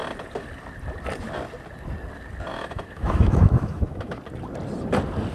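Sea water slapping and splashing against a small wooden outrigger boat and its bamboo outrigger float, with wind on the microphone. A few short sharp knocks, and a louder low rumble a little past halfway.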